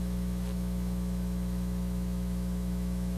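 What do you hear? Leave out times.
Steady electrical mains hum in the sound system, a low buzz with its overtones.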